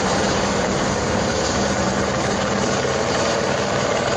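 Army light helicopter flying at a distance, its main rotor and engine making a steady sound.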